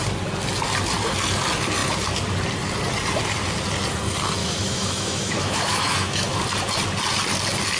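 A thin jet of water spraying with a steady hiss and spatter as it hits the grass and a dog snapping at it, the spatter getting busier in the last few seconds.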